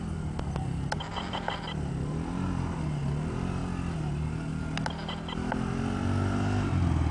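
Can-Am DS70 youth ATV's small single-cylinder four-stroke engine running as it is ridden in laps, its pitch rising and falling with the throttle and getting louder near the end. A few sharp clicks stand out over it.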